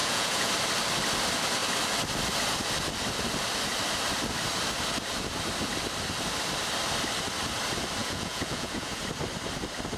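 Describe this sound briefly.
Steady rush of road and wind noise from a moving car, heard from inside.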